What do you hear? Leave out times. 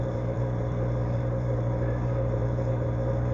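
Steady electrical hum from the running fish-tank equipment: a low drone with fainter higher tones above it, unchanging throughout.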